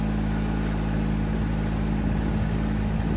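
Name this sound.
utility vehicle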